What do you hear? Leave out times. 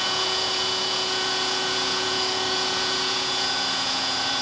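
CopterX 450 Pro electric RC helicopter spooling up on the ground.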